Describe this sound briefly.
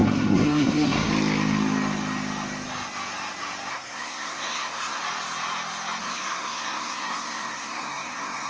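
Small handheld hair dryer running steadily as it blows into a husky's thick coat: an airy hiss over a motor hum.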